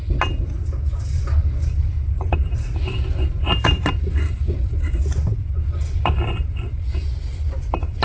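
Metal clinks and taps of hand tools and engine parts being handled, several sharp ones ringing briefly, the loudest a double clink about four seconds in, over a steady low rumble.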